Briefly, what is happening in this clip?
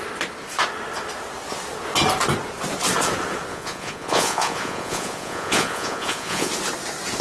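Irregular knocks, clicks and rustling of objects being handled and moved about, with a few louder wooden knocks.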